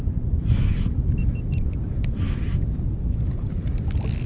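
Wind rumbling steadily on the action camera's microphone aboard a kayak, with a few short hissing swishes about a second in, halfway through and near the end.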